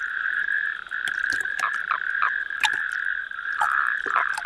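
Male toads calling at a breeding pond: a continuous high trilling chorus, with short sharp clicks scattered through it.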